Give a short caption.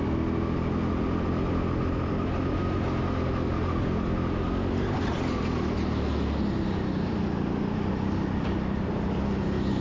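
Onboard sound of a racing go-kart driven at pace around a track: a continuous motor note whose pitch rises and falls as the kart accelerates out of corners and lifts into them.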